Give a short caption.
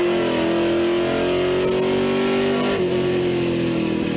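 Street stock race car's V8 engine heard from inside the cockpit, running at modest speed with the revs climbing and dropping several times, as when pacing laps under caution just before a restart.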